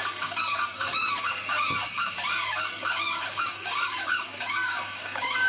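A pair of sarus cranes giving their unison call: a rapid series of trumpeting calls from both birds together, loudest near the end.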